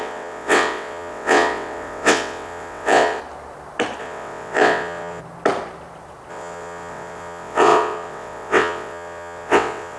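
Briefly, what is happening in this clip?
Wood being chopped with a blade.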